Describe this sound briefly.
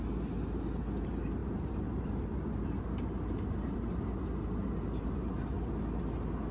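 Steady low rumble of an Airbus A321neo's cabin in flight, engine and airflow noise, with a few faint light clicks.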